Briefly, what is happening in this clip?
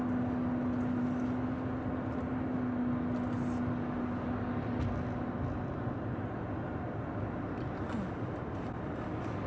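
Steady road and engine noise inside a moving car's cabin.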